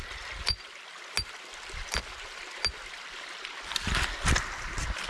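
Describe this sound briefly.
Steel rock pick striking a quartz boulder.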